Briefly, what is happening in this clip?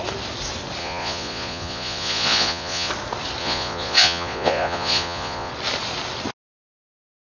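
Golf discs hitting the hanging chains of a disc golf basket.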